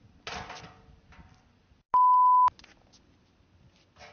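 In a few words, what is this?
censor bleep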